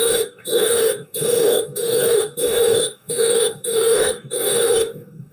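Bench grinder wheel grinding the hard steel of a Japanese plane blade in about eight short passes, roughly one every two-thirds of a second, over the steady hum of the grinder motor. The passes stop about four and a half seconds in, leaving the motor running. The blade is being shaped to a rounded edge for a scrub plane.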